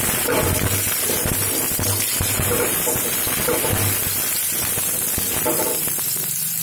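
Potato cubes sizzling in hot mustard oil as a spatula stirs them around the pan, with scrapes and light knocks of the spatula against the pan.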